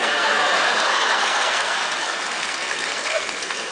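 Studio audience applauding a comedian's punchline: a dense clapping starts at once and slowly eases off.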